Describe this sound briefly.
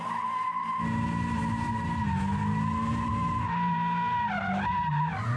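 Rear tyres squealing steadily as a 1980 VW Rabbit pickup with a Mazda Miata four-cylinder drivetrain slides round in smoky donuts, the engine held at high revs.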